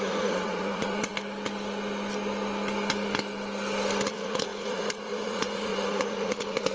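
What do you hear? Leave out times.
Hot-air popcorn machine running: its fan motor hums steadily with a constant low tone while kernels pop inside in many sharp, irregular cracks.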